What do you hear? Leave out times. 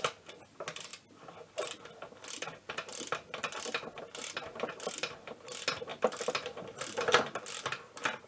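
Socket ratchet wrench clicking as a bolt is tightened on a scooter engine case.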